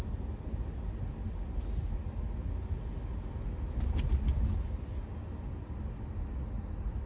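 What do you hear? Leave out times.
Car driving on a road.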